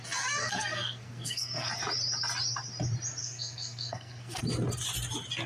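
A bird chirping in quick runs of short, high notes, over a steady low hum, with a few soft knocks and scuffles around the middle.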